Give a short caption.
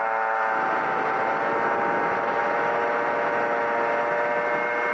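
Honda PA50II Hobbit moped's small two-stroke engine running steadily while riding, with its pitch wavering briefly a few times.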